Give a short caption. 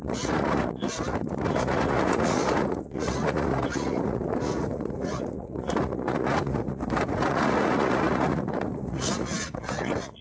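Wind blowing across the microphone in loud, uneven gusts.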